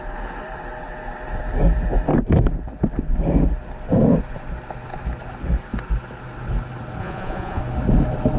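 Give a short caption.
Underwater sound picked up by a submerged camera along a fouled boat hull: gurgling bubbles and water noise in irregular rumbling surges, with scattered clicks and knocks and a faint steady hum.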